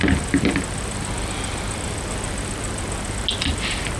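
Several sharp clicks and taps of hand tools and small parts being handled at a workbench: steel needle-nose pliers and the KC-02's trigger mechanism housing. A quick cluster of clicks comes near the start and one or two more about three and a half seconds in, with the pliers set down on the bench.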